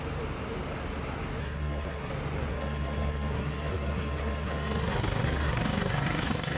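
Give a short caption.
Shovel and broom scraping loose gravel on asphalt in a series of short scrapes over the steady running of heavy equipment's engines.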